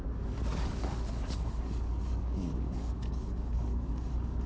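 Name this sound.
rubbing noise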